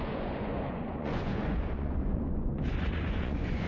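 Nuclear explosion blasts: a continuous deep rumble, with fresh blasts breaking in about a second in and again near three seconds.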